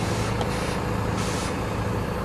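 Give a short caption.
Coach bus engine idling steadily.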